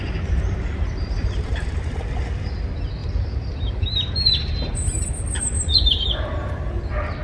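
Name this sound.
birds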